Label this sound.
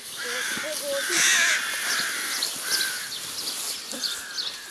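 crow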